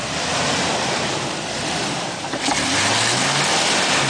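Jeep Wrangler Rubicon's 4.0-litre straight-six working under load on a rocky climb, with a loud rushing noise of tyres and dirt over it. The engine revs up about two and a half seconds in, and the noise drops off suddenly at the end.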